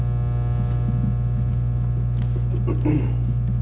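Steady electrical mains hum, a low buzz with many overtones, with a brief faint sound about three seconds in.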